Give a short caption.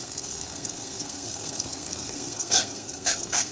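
Water with tulsi leaves and whole spices boiling in an aluminium pot: a steady bubbling hiss.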